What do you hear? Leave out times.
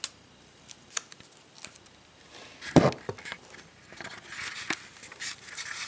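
Clear tape and paper being handled: intermittent tearing and crinkling, with scattered clicks and taps.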